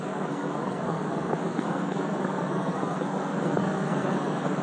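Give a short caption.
Steady hiss with a faint low hum, the background noise of an old film soundtrack; no explosion or train sound stands out.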